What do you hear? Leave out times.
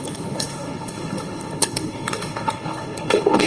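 Hands breaking water lily stems and dried red chillies over a steel bowl: scattered small clicks and snaps.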